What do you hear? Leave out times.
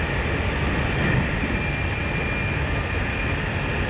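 Electric train running at speed, heard from inside the carriage.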